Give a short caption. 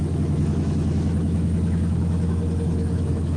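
1979 Chevrolet Monza Spyder's engine, fitted with Edelbrock valve covers, idling steadily at an even speed.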